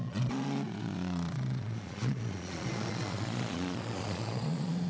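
Rock bouncer buggy's engine revving hard on a dirt course, its pitch climbing and dropping several times as the throttle is worked through the turns.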